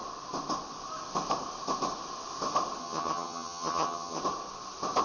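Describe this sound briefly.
Berlin U-Bahn large-profile train pulling out and picking up speed: its wheels clatter over the rail joints in pairs of clicks that come faster and faster, over a steady high whine.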